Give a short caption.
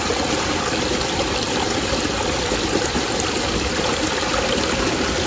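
A stream running steadily.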